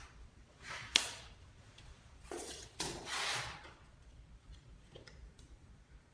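Handling noises: a sharp knock about a second in, then two scraping rubs around three seconds in.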